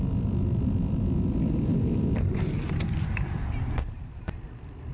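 Strong wind rumbling on the small onboard camera microphone of a landed RC plane. About two and a half seconds in the rumble thins, and knocks and handling rustle follow as the plane is picked up by hand, the sharpest knock about four seconds in.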